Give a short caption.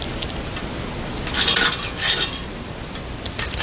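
Light clicks and clinks of toast being lifted from the slots of a chrome Toastmaster pop-up toaster and set down.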